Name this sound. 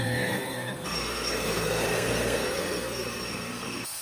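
vacuum cleaner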